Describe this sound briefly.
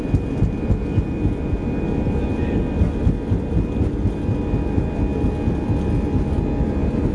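Airbus A320 cabin noise during the takeoff roll: jet engines at takeoff power with a steady whine over a heavy rumble, and the wheels jolting along the runway.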